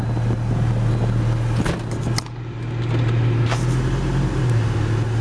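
A 1995 Volvo 850's inline five-cylinder engine idling with a loud, steady low drone, its catalytic converter removed. A few light clicks come as the automatic gear selector is moved, and the engine note dips briefly a little before halfway and then picks up again.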